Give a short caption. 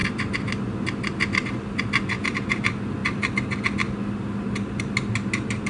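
Stiff-bristled paintbrush scrubbing weathering paint onto a plastic model wing in short, quick strokes.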